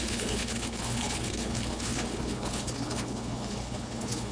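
Pizza slice frying in a pan, sizzling with a steady fine crackle, over a steady low hum.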